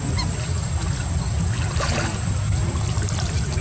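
A macaque gives a short call about two seconds in, over a steady low rumble.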